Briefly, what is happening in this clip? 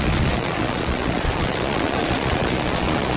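Tall twin waterfall roaring: a steady, heavy rush of falling water.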